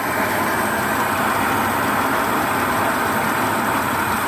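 1924 Rolls-Royce straight-six engine ticking away steadily just after starting, running with its fuel tap left off.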